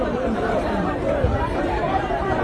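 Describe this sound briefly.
Crowd of onlookers talking and calling out over one another, many voices at once.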